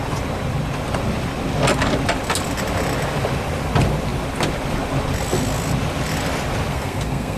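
A boat's engine running under way, a steady low rumble mixed with water noise, with a few short sharp clicks or knocks.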